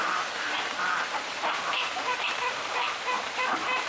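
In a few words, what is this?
flamingo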